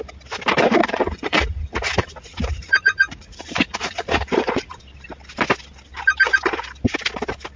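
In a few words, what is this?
cloth wiping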